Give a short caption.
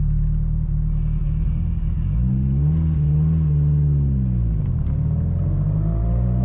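Turbocharged Mitsubishi Lancer Evolution VIII engine, a modified 4G63 four-cylinder, heard inside the cabin while the car accelerates through the gears. The engine note climbs and drops at each shift, with a long climb late on, and short hisses of air come at some of the throttle lifts.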